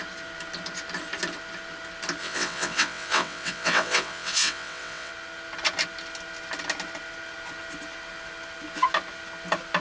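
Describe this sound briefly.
Plywood parts of an articulating arm being handled and fitted together on a workbench.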